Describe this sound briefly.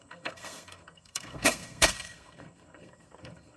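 6 hp Associated hit-and-miss engine running, coasting with a steady rapid clicking from its moving parts.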